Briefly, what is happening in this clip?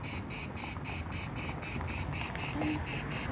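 A cicada singing.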